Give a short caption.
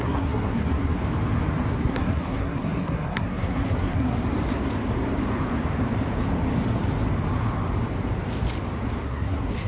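Steady low background rumble with faint, scattered small snaps and leaf rustles as fingers pinch spent flowers and seed pods off an azalea shrub.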